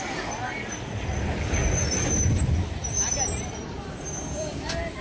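A road vehicle passing, its low rumble swelling to a peak about two and a half seconds in and then fading, with people's voices around it.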